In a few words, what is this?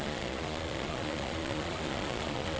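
race car engine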